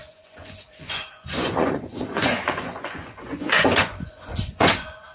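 Plugs and leads being handled and plugged into a portable lithium battery power unit: a scatter of clicks and knocks, the sharpest about three and a half and four and a half seconds in, over a faint steady hum.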